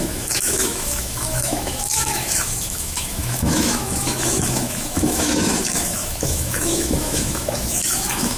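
Eating sounds from a person eating rice by hand: irregular chewing and lip smacks, mixed with soft clicks and squishes of fingers working the rice on a steel plate.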